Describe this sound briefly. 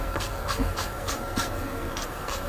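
Grey marker nib stroking across kraft paper.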